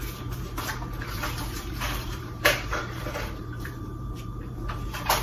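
A few light clicks and knocks of seasoning jars being handled and wiped down, one sharper knock about two and a half seconds in, over a steady low hum.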